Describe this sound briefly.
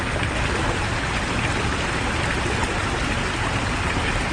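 Heavy mountain stream: a steady, even rush of flowing water that does not change.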